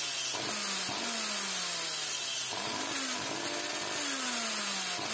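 A failing central vacuum motor, run bare, starts at full speed with a loud steady high whine, its carbon brushes arcing. A lower tone in it keeps sliding down in pitch and jumping back up, and there are several sharp cracks along the way.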